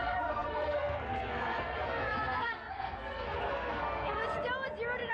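Several excited young voices talking and laughing over one another, a group's chatter with no single clear speaker.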